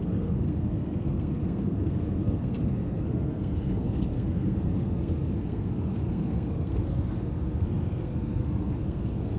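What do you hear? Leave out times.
Airbus A380 airliner cabin noise: a steady low rumble of engines and rushing air, unchanging throughout.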